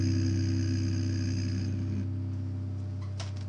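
Last acoustic guitar chord ringing out and slowly fading, its higher notes dying away about halfway through, with a few faint clicks near the end.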